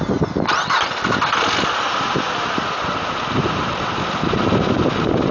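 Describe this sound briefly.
2007 Honda Odyssey's 3.5-litre V6 being started.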